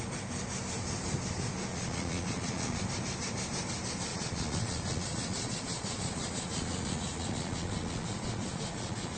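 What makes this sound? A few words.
steam locomotive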